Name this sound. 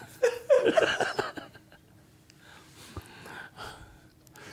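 laughter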